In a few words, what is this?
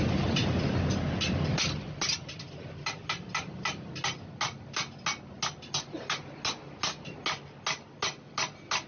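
arc welder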